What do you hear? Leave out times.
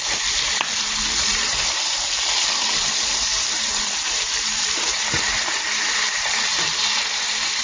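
Bacon sizzling steadily as it fries in a cast iron skillet, the hiss mostly high, with faint pops and crackles of spitting fat.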